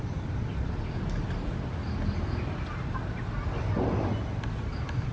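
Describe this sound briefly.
Steady low outdoor rumble.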